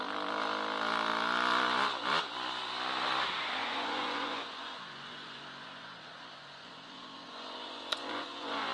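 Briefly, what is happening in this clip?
Dirt bike engine revving up and down as it rides a rough forest trail, its pitch rising and falling with the throttle.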